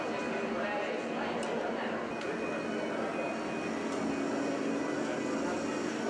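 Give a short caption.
Wood lathes running while turners cut spinning wood with hand gouges, over a steady background of voices.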